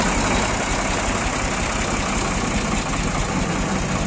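Ford tractor's diesel engine running steadily at low revs as the tractor creeps through a tight gateway.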